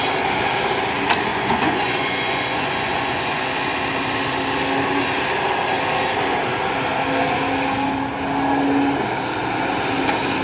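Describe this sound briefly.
Kobelco SK200 hydraulic excavator's diesel engine running under load as it digs soil and swings, with a low steady hum that comes and goes with the arm's movements.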